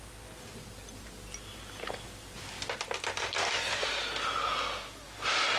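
Portable radio-cassette player being handled while its batteries are changed: a quick run of sharp plastic clicks and rattles from its case and battery cover. A short rush of hiss follows near the end.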